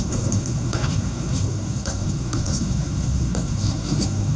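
BOOX stylus nib scratching faintly across the ONYX BOOX Note 3's e-ink screen: short, light strokes about a second apart as fine lines are drawn.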